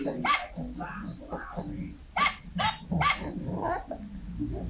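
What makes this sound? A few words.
dog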